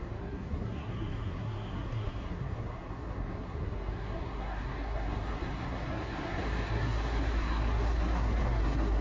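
Street traffic noise with a motor vehicle's low engine rumble growing louder over the last few seconds as it draws near.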